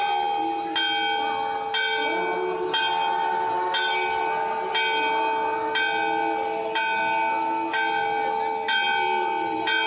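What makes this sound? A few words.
temple bell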